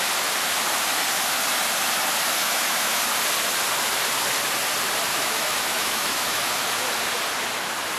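Steady, even hiss with no distinct events, holding its level throughout.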